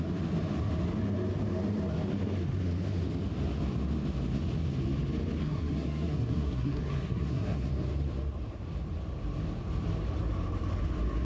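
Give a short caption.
Electric multiple unit passenger train running into the platform.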